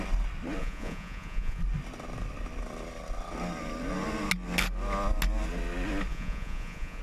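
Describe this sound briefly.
Dirt-bike engine revving up and down with the throttle while riding a rough off-road trail. Several sharp knocks and clatters come from bumps along the way.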